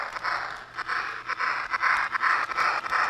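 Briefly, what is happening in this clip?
SMR Pennsylvania D6 4-4-0 model steam locomotive running steadily along its track, heard from its tender as a fast, even rhythm of beats over a faint low hum.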